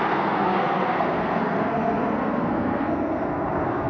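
Jet engines of a large formation of military fighter jets flying past, a steady roar with a whine that falls slowly in pitch as the formation moves away.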